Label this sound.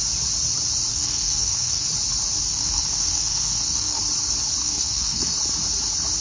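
cicada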